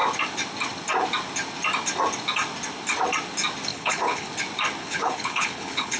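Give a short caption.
Mechanical pocket watch ticking steadily and faintly, a continuous run of short, sharp ticks of uneven loudness.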